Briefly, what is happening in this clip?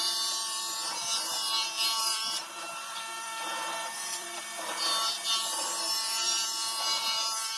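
Hollow chisel mortiser running with a steady motor hum while its chisel is plunged into a wooden beam again and again, each cut a rasping burst of chipping wood.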